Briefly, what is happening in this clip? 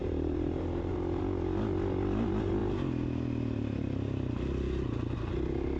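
GasGas dirt bike's engine running hard on a grass trail, its pitch rising and falling as the throttle opens and closes.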